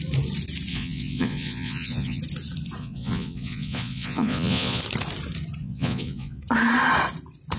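Crunching and crackling of damp soil and roots as a potato plant's root ball is pulled from a grow bag and handled, soil crumbling off it. A short voice-like sound comes near the end.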